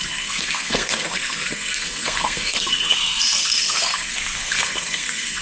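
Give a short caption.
Footsteps splashing through a shallow, fast-trickling jungle stream.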